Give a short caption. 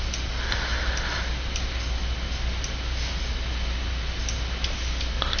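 Computer mouse clicking now and then, sharp separate clicks at irregular intervals, over a steady low hum.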